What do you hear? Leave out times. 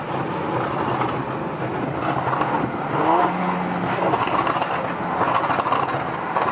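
Tuned Alfa Romeo Giulia's 2.0-litre turbo four-cylinder accelerating hard, heard from inside the cabin.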